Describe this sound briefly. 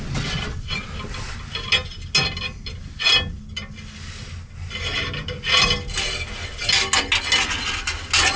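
Thin wire being uncoiled and bent by hand, scraping and rubbing with small clicks, while a terracotta flower pot and its saucer are handled.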